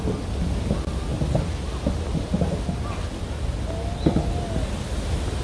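Steady low rumble of wind on the microphone, with faint scattered voices of people in the garden and a few light clicks.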